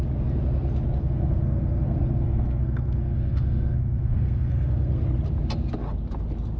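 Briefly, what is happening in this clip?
Wind buffeting the microphone over choppy water.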